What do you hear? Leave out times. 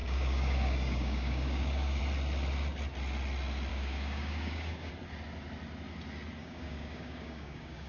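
Diesel engines of a tractor and a log-laden Mercedes-Benz truck running.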